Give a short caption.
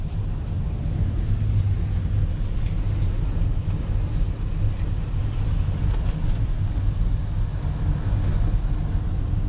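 Campervan driving along a mountain road, heard from inside the cabin: a steady low rumble of engine and road noise, with a few light clicks scattered through it.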